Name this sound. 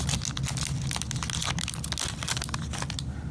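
card pack wrapper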